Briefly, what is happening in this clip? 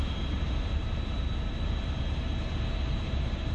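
Helicopter in steady forward flight, heard from inside the cabin: a constant low rotor and engine drone with a steady turbine whine above it.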